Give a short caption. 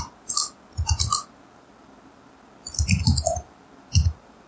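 Computer keyboard typing.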